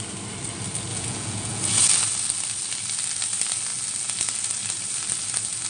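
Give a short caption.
Minced garlic, ginger and sliced red chili sizzling in hot oil in a pan with a steady hiss, stirred now and then, with a few sharp clicks along the way.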